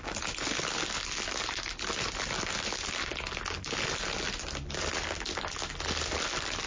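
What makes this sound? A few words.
plastic wrapper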